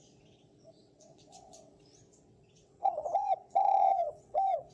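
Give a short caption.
Spotted dove cooing.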